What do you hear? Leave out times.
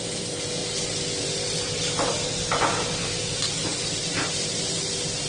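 Skewers and portobello mushrooms sizzling on a gas grill, a steady hiss, with a few light clicks of metal tongs.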